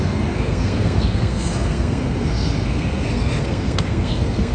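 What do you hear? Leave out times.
Birds chirping with many short, falling calls, over a steady low rumble.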